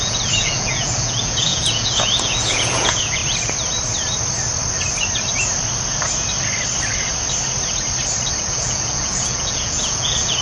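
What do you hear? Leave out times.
Crickets chirping steadily in faint night-time ambience, over a low steady hum.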